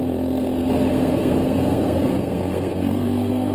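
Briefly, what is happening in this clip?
Jaguar Agro quad bike's engine running while the quad is ridden over sand.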